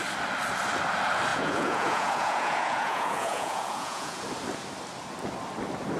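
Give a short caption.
A car passing close on a wet highway.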